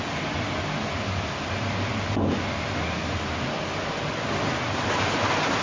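Steady hiss with hands handling Play-Doh and small plastic pieces on a cloth-covered table: one short thump about two and a half seconds in, and a rustling scrape near the end.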